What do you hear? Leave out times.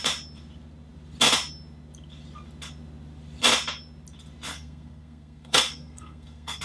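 Sharp clicks from the mouth and jaw as the jaw is worked open, forward and back with the head tilted back.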